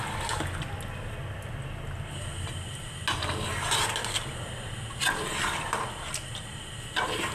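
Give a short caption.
A spoon stirring thick chicken korma gravy in a pot.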